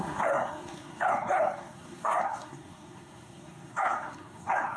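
A puppy barking at a stick vacuum's floor head in short, sharp barks. About five come in quick succession over the first two and a half seconds, then a pause, then two more near the end.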